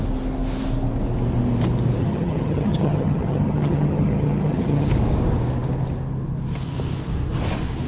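A boat engine running at low speed with a steady drone, its pitch shifting once about a second in. A few sharp clicks sound over it.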